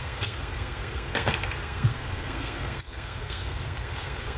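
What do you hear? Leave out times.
Light handling of paper cardstock strips on a cutting mat: a few soft rustles and small taps.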